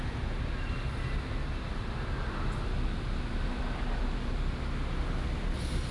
蘆竹區公所站, Luzhu Dist., Taoyuan City - At the bus station
At the bus station, Birds sound, traffic sound